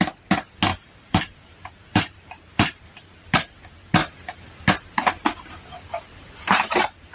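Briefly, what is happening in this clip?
A plastic pop-it toy and its cardboard box handled by hand: irregular light clicks, taps and scrapes of plastic and card.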